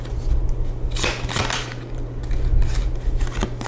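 Tarot cards being handled and shuffled, giving several sharp card snaps and clicks: a cluster about a second in and two more near the end. A steady low hum runs underneath.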